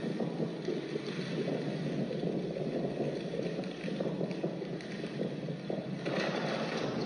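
A steady, dense rushing noise, low and full, that turns brighter and hissier about six seconds in.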